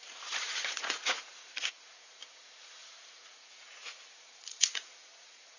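Camping gear being handled by hand: rustling and crinkling, with a few sharp clicks or snaps. The busiest stretch is about half a second in, and the loudest single snap comes about four and a half seconds in.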